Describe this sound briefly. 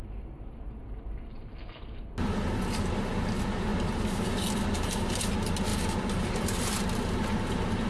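Crunching and chewing of fried chicken with crisp skin over the steady hum of a car's running engine and air-conditioning inside the cabin.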